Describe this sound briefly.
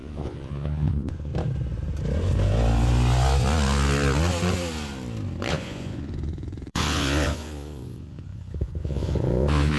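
Dirt bike engine revving up and easing off again and again, in several separate passes joined by abrupt cuts.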